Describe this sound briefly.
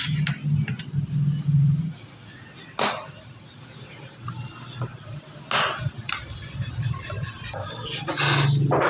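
Hands and a screwdriver working on a disassembled power-sprayer water pump.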